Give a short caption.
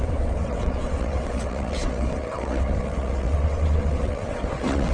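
Fishing boat's engine running steadily, a low rumble with a hum over it.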